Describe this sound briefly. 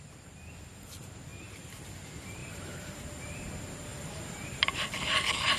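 A steady high insect drone.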